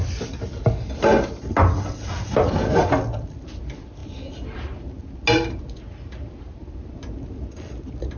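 Two frying pans knocking and scraping together as a pan-cooked cake is flipped from one pan into the other. The sharpest clack comes about a second in, and a last knock comes about five seconds in.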